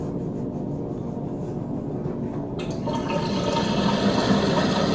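Steam iron hissing as it is pressed onto fabric, starting suddenly about three seconds in and growing louder.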